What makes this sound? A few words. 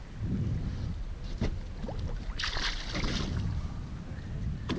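fish splash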